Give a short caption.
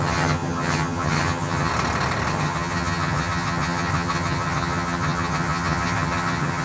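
Diesel vehicle engine running.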